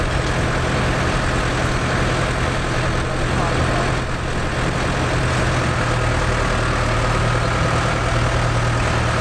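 New Holland tractor's diesel engine idling steadily close by, a constant low hum.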